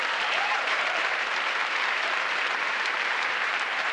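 Theatre audience applauding steadily, with some laughter mixed in, in response to a stand-up comedy punchline.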